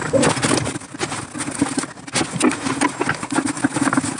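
Small metal lathe drilling and then tapping a steel bar, with a faint steady hum under irregular light clicking and crackling of metal chips and tooling.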